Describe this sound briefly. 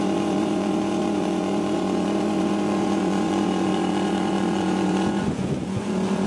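Tricycle's motorcycle engine running steadily at cruising speed, heard from inside its passenger sidecar.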